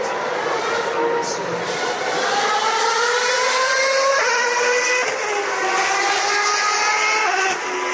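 2011 Formula One car's 2.4-litre V8 accelerating past, its high-pitched engine note climbing through the gears. There is a sharp upshift about halfway through and another near the end.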